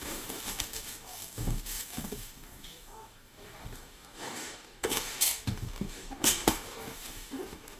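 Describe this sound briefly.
A shrink-wrapped trading-card box being unwrapped and opened by hand: plastic wrap crinkling and tearing, with scattered sharp clicks and taps as the cardboard box and the card tin inside are handled.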